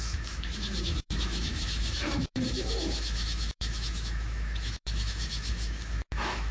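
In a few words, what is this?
pencil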